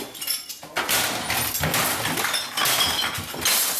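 Objects being flung and knocked over in a room: glass bottles clinking and clattering, with repeated crashes and bangs.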